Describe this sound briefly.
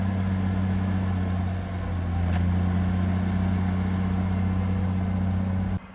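Heavy diesel machinery engine running steadily with a deep hum.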